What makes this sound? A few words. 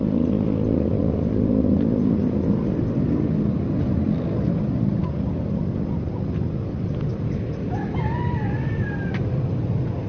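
bird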